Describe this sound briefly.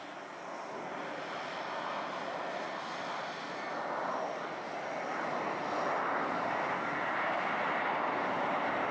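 Boeing 737-200's twin Pratt & Whitney JT8D turbofans at takeoff thrust.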